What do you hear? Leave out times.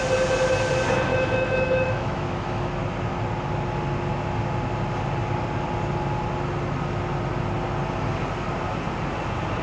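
Inside an MTR M-Train metro car.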